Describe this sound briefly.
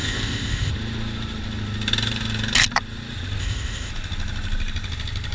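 ATV engine running steadily while the quad is ridden over a gravel trail.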